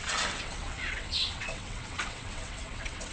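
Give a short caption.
Scissors snipping crickets into a small plastic cup, heard as scattered sharp clicks and rustles at irregular intervals over a steady low background hum.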